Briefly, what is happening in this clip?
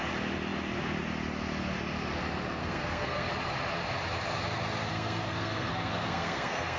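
Twin turboprop engines of an ATR 72-600 airliner running steadily at taxi power, a constant propeller drone with an even engine hum.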